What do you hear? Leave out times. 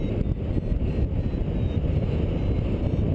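Airflow buffeting the camera microphone of a paraglider in flight: a loud, steady, low rumble of wind noise.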